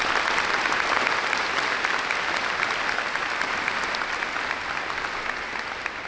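A large crowd applauding, the clapping slowly dying down toward the end.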